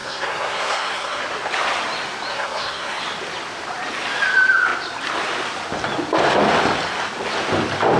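Pool water sloshing and splashing as a polar bear shoves and bites at a floating blue plastic drum, with two louder splashes about six and eight seconds in. A brief high squeak sounds near the middle.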